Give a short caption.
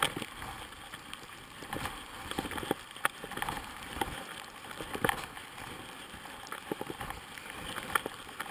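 Skis sliding and scraping over snow during a run, with irregular clatter and knocks.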